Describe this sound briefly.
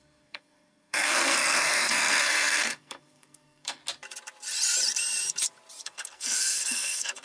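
Drill boring into an aluminium pulley: two steady stretches of drilling that cut off abruptly, with a pause between them.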